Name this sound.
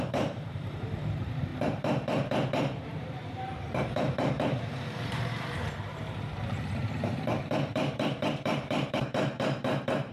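hammer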